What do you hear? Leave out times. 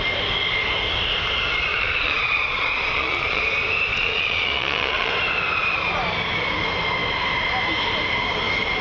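F-15E Strike Eagle jets taxiing on their twin Pratt & Whitney F100 turbofans at low power: a steady high-pitched whine.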